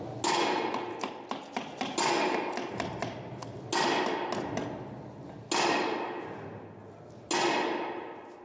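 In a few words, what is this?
hammer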